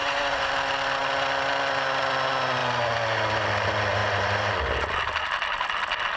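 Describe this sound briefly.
Two-stroke nitro (glow) engine of a 600-size RC helicopter idling on the ground, its pitch slowly sinking.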